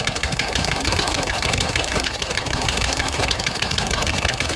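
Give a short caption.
Small single-cylinder stationary engine running, its exhaust a fast, even patter of sharp beats.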